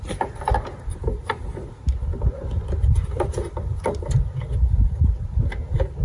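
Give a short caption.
Hands working a replacement low-beam bulb into the back of a 2017 Ford Escape's headlight housing in a cramped engine bay: irregular small clicks and knocks of plastic parts being handled and pushed, over a low rumble.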